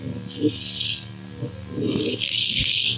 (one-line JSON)
{"title": "R. Maj. Sertório - Vila Buarque, São Paulo - SP, Brasil - Piezo em baixo da terra com água (3 minutos)", "date": "2018-06-21 11:00:00", "description": "Água sendo jogada sobre a terra, com piezo enterrado.", "latitude": "-23.55", "longitude": "-46.65", "altitude": "772", "timezone": "America/Sao_Paulo"}